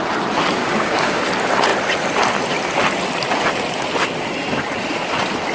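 Steady rush of a shallow creek running over rocks, with footsteps crunching on gravel about every half second.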